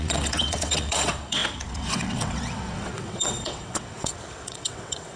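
A door's lock and handle being worked and the door swung open: a string of sharp clicks and knocks, thickest in the first two seconds and again at about three and a half seconds, over a low rumble that fades about halfway through.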